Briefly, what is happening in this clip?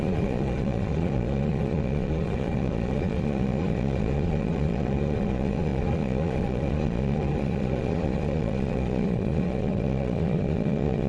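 Embraer 190 jet's turbofan engines and cabin noise heard from inside the passenger cabin while taxiing at low power: a steady low hum with a thin, constant high tone over it.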